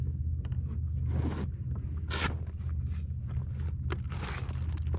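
Scraping and rustling handling noise in several short strokes as the lid of a soft Hobie fish cooler bag is pulled open.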